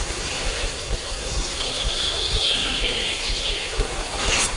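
A flying insect buzzing faintly, its pitch wavering up and down as it moves about, with a higher buzzing sound in the middle.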